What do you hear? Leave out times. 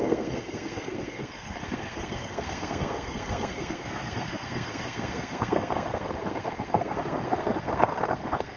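Hyundai R35Z-7A mini excavator running steadily while it digs a pit in stony ground.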